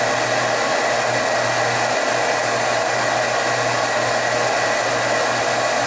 Sound effects > Objects / House appliances
MACHAppl-Samsung Galaxy Smartphone, CU Revlon Hair Dryer, On, Run at Low Speed, Off Nicholas Judy TDC
A revlon hair dryer turning on, running at low speed and turning off.